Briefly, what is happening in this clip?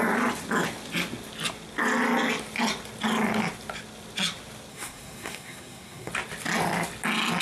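Pomeranian puppy's playful growls in repeated short, rasping bursts while tugging on a toy.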